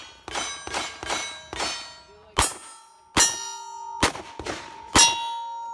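A string of about a dozen gunshots at steel plate targets, each hit ringing with a metallic clang. The shots come quickly at first, about two a second, then more spaced out, and the plates' ringing tones hang on between the later shots.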